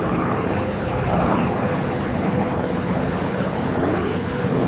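Grumman Wildcat's radial engine droning steadily as the fighter flies past overhead.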